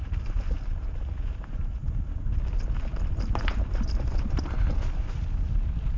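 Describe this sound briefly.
Wind buffeting the microphone and a steady low rumble from a mountain bike riding a rough trail.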